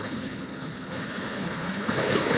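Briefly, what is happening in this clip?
Suzuki Samurai 4x4's engine revving as it drives through mud.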